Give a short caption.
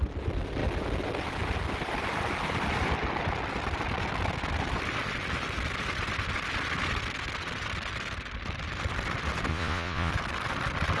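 Steady rush of wind over the microphone and hissing spray from a 43-foot Scarab AVS offshore powerboat running at speed, with a low rumble underneath.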